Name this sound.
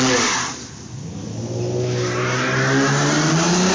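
car engine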